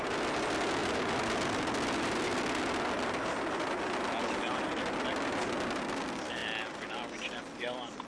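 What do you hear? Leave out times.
Delta IV Heavy rocket climbing after liftoff.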